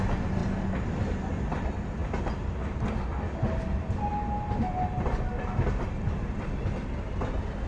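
Passenger train coaches rolling past close by, the wheels clacking steadily over the rail joints.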